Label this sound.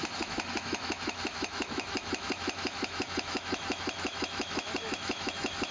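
hydraulic breaker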